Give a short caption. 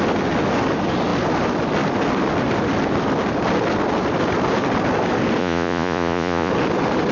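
Steady road and wind noise of a car travelling along a highway: an even rushing hiss with no distinct engine note.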